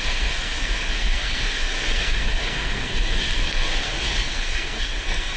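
Wind buffeting the microphone, with a steady low rumble, over ocean surf washing against the rocks.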